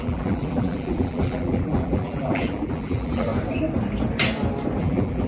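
Low, steady room rumble of a small restaurant, with a few light clicks of tableware, the sharpest about four and a half seconds in.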